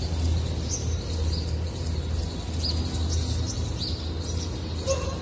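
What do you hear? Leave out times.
Small birds chirping, many short high chirps repeating throughout, over a steady low background rumble.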